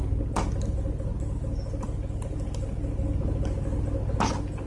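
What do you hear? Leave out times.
Irregular light clicks and taps of hard plastic as stationery pieces are worked out of a moulded plastic insert tray and handled.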